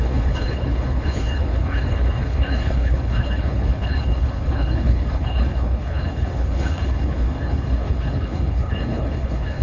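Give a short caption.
Amtrak train locomotive running with a deep rumble and a steady high whine.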